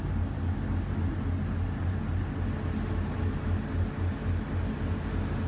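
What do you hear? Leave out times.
A 4200 HP tugboat's diesel engines running steadily under towing load: a loud, constant low drone with a steady hum over it.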